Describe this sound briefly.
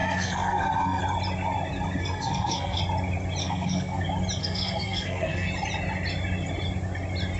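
Low, steady drone of a distant Kubota crawler combine harvester harvesting rice.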